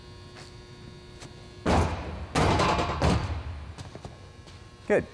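Foot strikes of an athlete doing consecutive right-leg bounds: three heavy thuds about two-thirds of a second apart, starting about one and a half seconds in, each dying away quickly, over a steady low hum.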